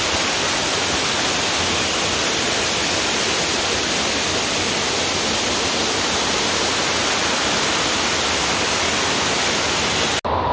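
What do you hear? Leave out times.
Waterfall splashing onto a rock ledge: a steady, loud rushing hiss of falling water.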